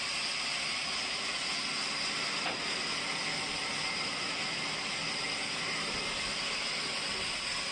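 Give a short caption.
Large vertical bandsaw running and ripping lengthwise through an old pine beam: a steady, loud, hissing cut with the machine's hum underneath.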